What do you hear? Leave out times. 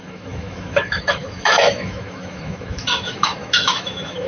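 A small ceramic bowl tapping and clinking against a steel plate as chopped onion is tipped out onto the other vegetables, in a run of about ten short, sharp knocks at uneven spacing.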